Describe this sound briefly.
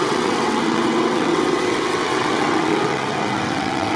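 GAZ-66 off-road truck's engine running under load as the truck drives past through mud.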